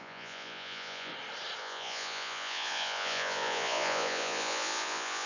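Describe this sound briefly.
XFly T-7A Red Hawk's 64mm electric ducted fan making a low pass.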